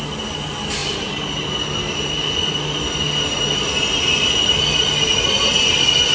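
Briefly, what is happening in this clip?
A train running on the rails.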